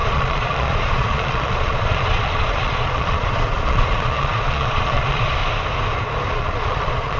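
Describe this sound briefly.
Motorcycle engine running at a steady road speed, with wind rushing over the camera microphone.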